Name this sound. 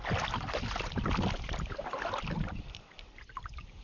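water splashing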